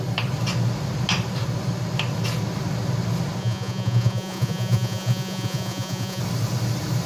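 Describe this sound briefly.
Steady low mechanical hum.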